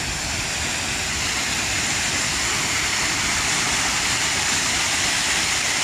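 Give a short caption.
Small waterfall pouring over a rock ledge into a pool.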